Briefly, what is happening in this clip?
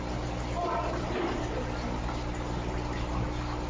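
Aquarium equipment running steadily, a low hum with a light trickle of water, while brief snatches of voices come and go in the background.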